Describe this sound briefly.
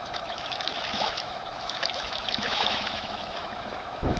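Water trickling and splashing around an inflatable kayak as it is paddled, swelling louder now and then with the strokes.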